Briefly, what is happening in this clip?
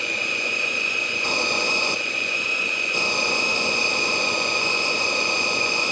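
Countertop blender running at full power, grinding raw bakso (meatball) mixture of meat, egg white and tapioca flour into a smooth paste. A steady high whine with a hiss.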